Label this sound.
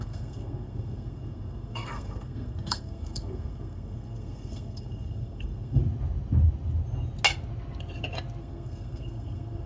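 utensil on plate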